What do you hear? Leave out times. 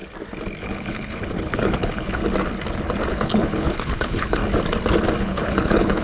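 Santa Cruz Heckler mountain bike descending a rough forest trail: tyres rumbling over dirt and roots, with constant knocks and rattles from the bike.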